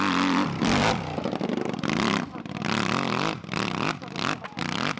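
Hill-climb motorcycle engine revving hard and rising and falling in pitch as the rear wheel digs up a steep grass slope. From about halfway the sound keeps breaking off and coming back as the throttle is chopped on and off.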